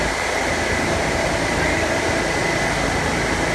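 R68A subway car standing at the platform, its equipment giving a steady low hum and rumble. A short high hiss comes near the end.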